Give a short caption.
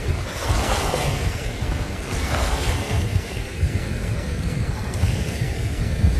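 Wind rumbling on the microphone, with several louder rushing swells.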